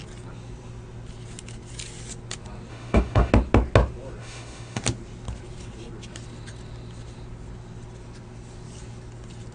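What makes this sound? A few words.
knocking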